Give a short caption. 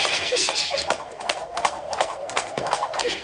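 A boxer's jump rope slapping again and again against the floor and a person, with held-in laughter, gasps and hushed voices.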